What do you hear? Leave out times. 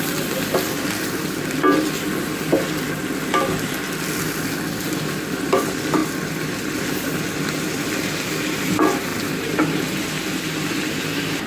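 Large shrimp frying in butter in a metal wok, sizzling steadily as a wooden spatula stirs and turns them.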